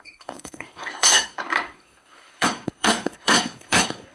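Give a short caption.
Hand hammer striking red-hot iron clamped in a blacksmith's vise, bending up the ears of a forged door-knocker back plate.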